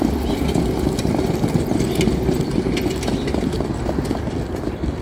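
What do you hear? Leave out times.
Hoofbeats of standardbred harness horses trotting past on a dirt track while pulling sulkies: a rapid run of sharp hoof strikes over a steady low rumble.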